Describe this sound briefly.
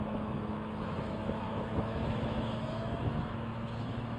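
A motor vehicle engine running at a steady, unchanging pitch, with wind rumbling on the microphone.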